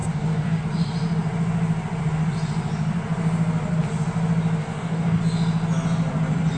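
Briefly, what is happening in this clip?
Steady low mechanical hum from a running machine, unchanging throughout, with a few faint high chirps here and there.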